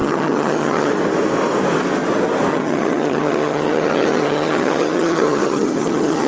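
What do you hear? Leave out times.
A pack of USAC sprint cars' V8 engines at racing speed on a dirt oval: a loud, continuous drone with many overlapping pitches rising and falling as the cars pass.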